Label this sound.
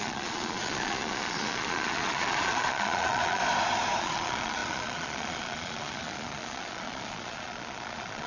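bus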